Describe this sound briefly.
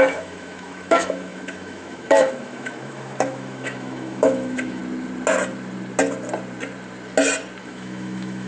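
A metal spoon scraping and knocking against a stainless steel mixing bowl as a paste is scraped into an electric pressure cooker's pot: irregular sharp clicks and taps. Under it, a faint sizzle of food sautéing in the cooker.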